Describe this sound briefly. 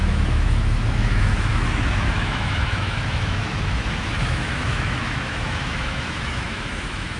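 Road traffic passing on a town street.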